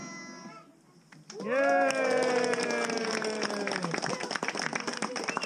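A children's choir finishes singing about a second in. After a brief pause, an audience breaks into clapping and cheering, with one long falling "woo" over the applause.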